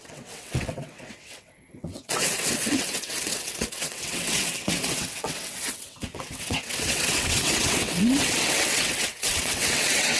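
Tissue paper crinkling and rustling as a wrapped item is unwrapped by hand, the rustle starting about two seconds in and going on almost to the end.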